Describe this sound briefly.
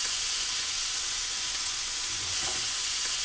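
Four rashers of smoked streaky bacon sizzling steadily in a dry frying pan, frying in their own rendering fat with no oil added.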